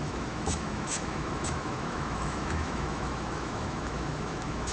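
An eraser rubbing over a calligraphy card to remove pencil guidelines, in short, quick strokes. Two groups of three sharper strokes come about a second in and near the end, with fainter rubbing between them.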